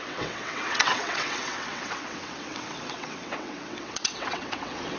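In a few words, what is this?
slide switch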